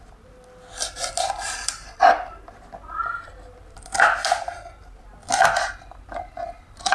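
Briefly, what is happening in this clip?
Kitchen knife chopping through a bunch of yard-long beans onto a plastic cutting board.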